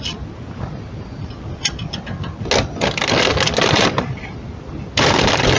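Metal clicks and rattles of a plier-type oil filter wrench being fitted and worked on a Suzuki Every's spin-on oil filter. About five seconds in there is a louder stretch of rustling and scraping.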